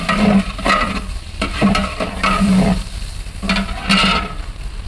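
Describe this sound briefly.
Food frying in hot oil in a cooking pot.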